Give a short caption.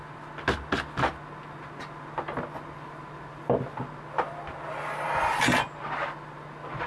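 Scattered light taps, clicks and knocks of objects being handled on a work surface.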